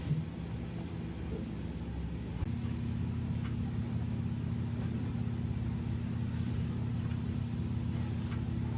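Steady machine hum of a pulp tableware production line's conveyors and drives, with a few faint clicks. The hum's pitch shifts about two and a half seconds in.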